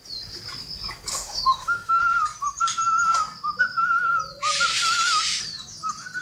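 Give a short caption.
Caged spotted doves cooing.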